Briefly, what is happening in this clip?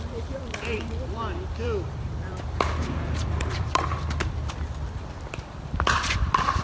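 A pickleball rally: paddles strike the hard plastic ball with sharp, short pops. There are a few single hits.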